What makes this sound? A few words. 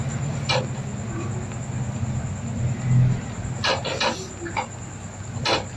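clicks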